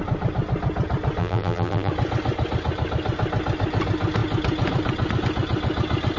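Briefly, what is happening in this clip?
A motorized bangka's engine running steadily.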